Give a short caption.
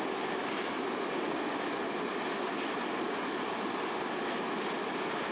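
81-722/723/724 "Yubileyny" metro train running through a tunnel, heard from inside the passenger car: a steady, loud rumble of wheels and running gear.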